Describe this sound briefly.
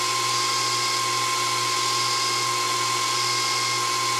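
Proxxon FD 150/E mini lathe running steadily with a high-pitched motor whine while the tool takes a turning cut along the workpiece.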